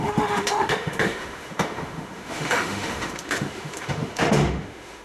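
A string of light knocks and clicks, with one louder thump about four and a half seconds in.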